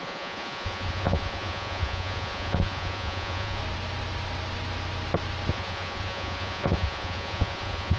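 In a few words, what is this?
computer mouse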